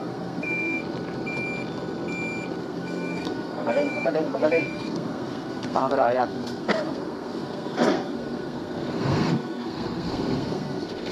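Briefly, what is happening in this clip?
Refrigerated box truck manoeuvring, its diesel engine running.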